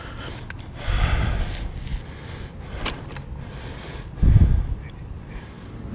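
Handling noise from a small camera being moved and repositioned: a brief rubbing rustle about a second in, a click near three seconds, and a heavy low thump on the microphone about four and a half seconds in.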